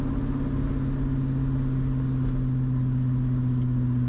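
Straight-piped C6 Corvette's LS2 V8 exhaust heard from inside the cabin, holding a steady, loud drone at highway cruise. The tone breaks briefly right at the end.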